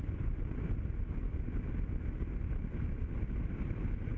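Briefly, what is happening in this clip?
Yamaha Ténéré 250 motorcycle cruising steadily at about 90 km/h, its single-cylinder engine running under a constant rush of wind noise.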